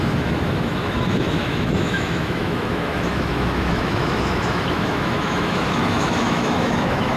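Steady low rumble of a small coastal cargo ship's diesel engine running as the ship moves slowly ahead, with a few faint high squeaks over it.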